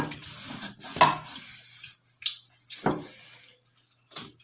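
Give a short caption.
Balut eggs being handled in a cardboard egg tray.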